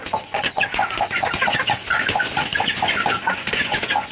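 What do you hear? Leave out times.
Chickens clucking and cackling in a rapid, continuous run of short calls.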